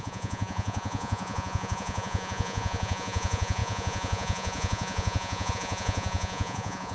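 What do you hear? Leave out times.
A brand-new Honda Rancher 420 ATV's single-cylinder four-stroke engine idling steadily, heard close up.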